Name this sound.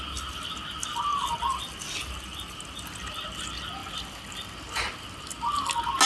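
pouring liquid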